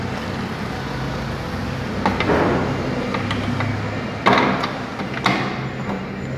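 Three sharp knocks and a short scrape as hands take hold of a plastic household sewing machine and its front accessory table and shift it on the worktable. The second knock is the loudest, and a low steady hum runs underneath.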